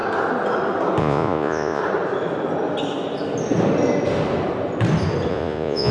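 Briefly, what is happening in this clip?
Ball game in an echoing indoor sports hall: a ball bouncing and thudding on the court, with short high-pitched squeaks, over a steady murmur of spectators.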